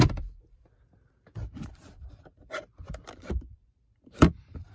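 The glove box lid of a 2021 Cadillac XT5 pushed shut with a thud, followed by scattered light clicks and rubbing from hands on the interior trim, and a sharp click from the sun visor about four seconds in.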